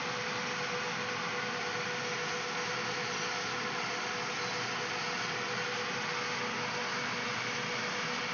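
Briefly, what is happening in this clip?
John Deere 8000R-series tractor pulling an Amadas peanut combine while harvesting, the tractor engine and the combine's machinery running steadily, with a constant whine over the running noise.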